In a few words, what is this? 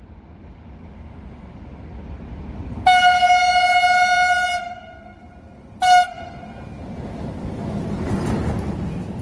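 train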